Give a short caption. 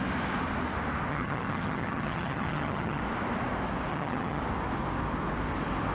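Road traffic on a busy road: cars and vans driving past, a steady mix of tyre and engine noise that swells and fades as each vehicle goes by.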